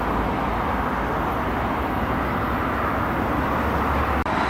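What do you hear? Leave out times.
Corail passenger coaches hauled by a CP series 5600 electric locomotive running past at speed.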